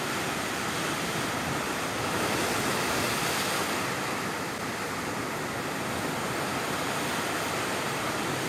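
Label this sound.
ocean surf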